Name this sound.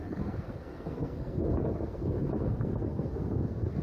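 wind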